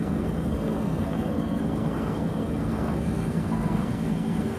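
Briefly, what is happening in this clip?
Helicopter hovering close overhead.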